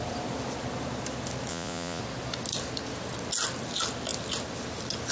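Crisp homemade french fries being bitten and chewed close up, with a handful of sharp crunches in the second half.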